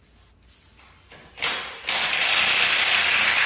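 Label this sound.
spray can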